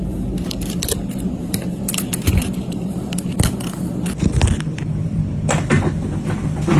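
Irregular sharp clicks and taps of long acrylic fingernails and small parts against an opened iPhone's glass and frame, over a faint steady hum, with a louder rustle near the end.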